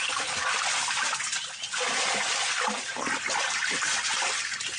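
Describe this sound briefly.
Pool water splashing and sloshing as someone swims, with water trickling.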